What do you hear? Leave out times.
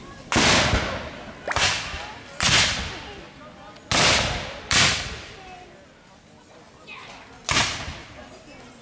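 Black-powder muskets firing blank charges in a scattered skirmish: six separate shots at uneven intervals, each a sharp crack with a fading tail.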